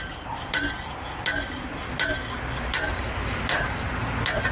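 Steady hammer blows driving a metal stake into the ground: seven evenly spaced strikes about three-quarters of a second apart, each with a short metallic ring.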